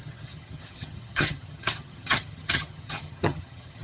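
Tarot deck being shuffled by hand: a faint run of about six short, separate card slaps, roughly two a second, starting about one and a half seconds in.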